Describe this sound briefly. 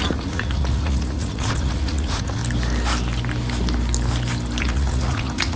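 Several puppies lapping and smacking at their first gruel in a stainless steel feeding saucer: a busy, irregular run of small wet clicks over a steady low hum.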